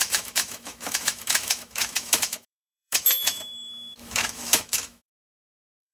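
Typewriter keys struck in quick, irregular clatter, a short pause, then a bell-like ding about three seconds in and a few more keystrokes, stopping a little after five seconds.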